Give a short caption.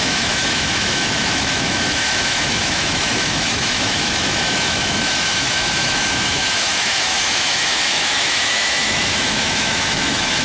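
Two jet dragsters' turbine engines running side by side with afterburners lit: a loud, steady roar with a high turbine whine.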